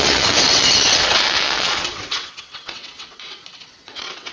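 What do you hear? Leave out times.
Electric garage door opener motor sparking.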